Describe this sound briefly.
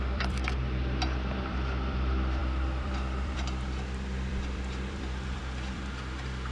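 Steady low machine hum, like a fan or motor running.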